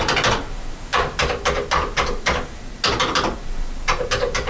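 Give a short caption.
Keystrokes on a Commodore 64 keyboard: faint clicking in short runs of several keys, with brief pauses between the runs.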